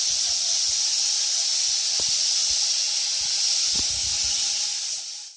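Compressed-air paint spray gun hissing steadily while spraying grey paint, with a few faint knocks. The hiss fades out near the end.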